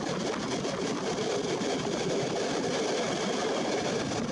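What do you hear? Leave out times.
Passenger train running at speed, heard from an open carriage window: a steady rush of wheel and rail noise mixed with wind.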